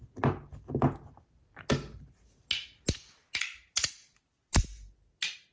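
Metal pieces of a Clown Orange Biscuit magnetic slider fidget snapping together as it is put back together. A dozen or so sharp clicks come at uneven spacing, some with a brief ring.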